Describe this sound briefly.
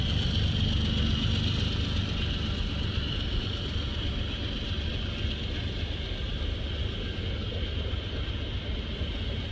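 A steady low rumble with a hiss above it, slowly growing quieter.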